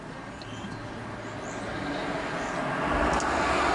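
Road vehicle noise heard from inside a car, a broad rushing sound over a low hum that grows steadily louder through the second half.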